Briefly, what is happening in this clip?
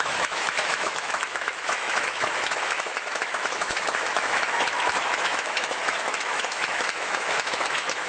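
Concert audience applauding.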